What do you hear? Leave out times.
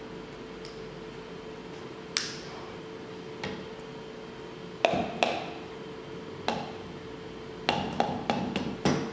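Green plastic mallet tapping the top of a Polaris 700 twin's cylinder block, driving the jug down over the pistons onto the crankcase. Irregular taps, some in quick runs.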